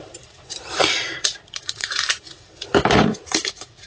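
A small sealed packet's wrapper being cut with scissors and torn open, crinkling, with a rip about a second in and a louder one about three seconds in.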